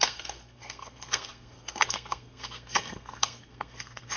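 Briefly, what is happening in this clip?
Brown kraft paper envelope being handled and opened by hand: irregular paper rustling and crinkling with sharp crackles.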